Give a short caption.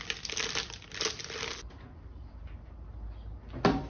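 Household items being handled and set down, with scattered small clicks and knocks.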